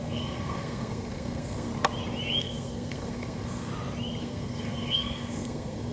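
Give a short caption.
Woodland ambience.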